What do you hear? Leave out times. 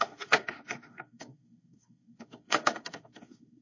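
Quick clicks and taps of hard plastic Littlest Pet Shop figurines being handled and knocked against a plastic toy playset.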